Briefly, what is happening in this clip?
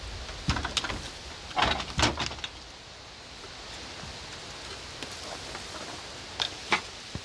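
Old wooden outhouse being taken apart by hand: irregular knocks, clatters and scrapes of boards and roofing being pried loose and dropped, a few of the hits ringing briefly.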